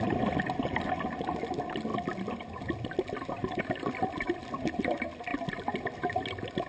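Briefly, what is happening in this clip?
A scuba diver breathing, heard underwater.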